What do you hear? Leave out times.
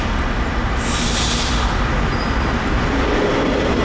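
Dutch NS passenger train approaching a level crossing.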